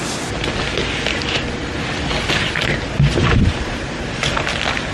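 Paper rustling and light clicks and knocks as a book's pages are handled and a pen is picked up on a desk, with one louder dull thump about three seconds in.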